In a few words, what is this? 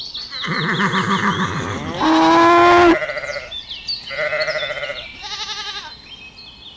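goat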